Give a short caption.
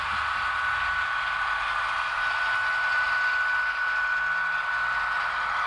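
HO-scale model diesel locomotives running along the layout track, giving a steady engine-like drone with a thin, high, even hum over it.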